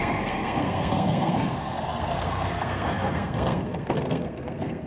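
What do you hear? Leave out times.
Diesel engines of a SANY crawler excavator and a farm tractor running while mud is loaded.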